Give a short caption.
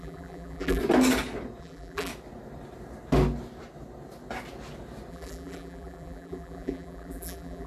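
Hard knocks and clunks of a glass mason-jar dispenser and plastic bottles being handled and set down on a kitchen countertop.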